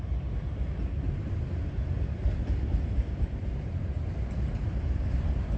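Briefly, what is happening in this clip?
Enclosed autorack freight cars of a Canadian National train rolling past: a steady low rumble of steel wheels on the rails.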